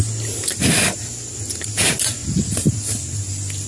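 A wire fan guard tossed down onto the ground: a loud rustling clatter at the start and another about a second later, then a few light knocks, over a low steady hum.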